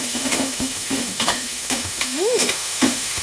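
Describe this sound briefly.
Sliced onions and vegetables sautéing in a stainless steel frying pan: a steady sizzle, with a metal spoon scraping and clicking against the pan several times as it stirs.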